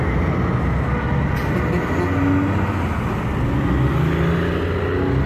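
Diesel engines of semi-truck tractors running low and steady as they drive past one after another.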